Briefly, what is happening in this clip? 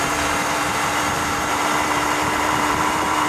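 Motorcycle engine running at a steady cruising speed, with wind noise rushing over the microphone on the moving bike.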